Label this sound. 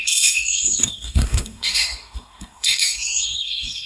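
flycatcher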